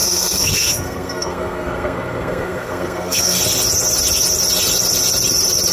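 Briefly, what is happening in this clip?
Drill press running, its twist drill boring out a stripped head-stud hole in an air-cooled VW engine case to take a steel case-saver insert. The cutting gives a high-pitched whine over the steady motor hum.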